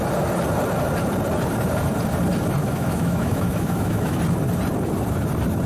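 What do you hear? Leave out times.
Steady running noise of a small 2 ft gauge electric locomotive, heard from its cab as it rolls along the track: a constant rumble with a thin steady whine over it, without change in speed.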